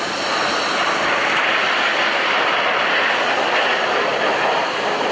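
Jet engine noise from a formation of BAE Hawk T1 jets flying past: a steady rushing noise that grows louder about half a second in and holds, with a slowly sweeping hiss.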